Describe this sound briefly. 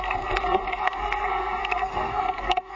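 Mountain bike riding downhill on a dirt trail: a loud, steady rush of wind on the microphone mixed with tyre and frame rattle.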